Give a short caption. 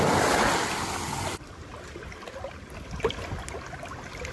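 Sea water washing against a rocky, pebbly shore in a few short cuts.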